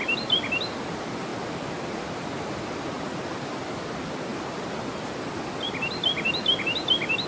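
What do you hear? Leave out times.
Water rushing steadily over a low dam's spillway.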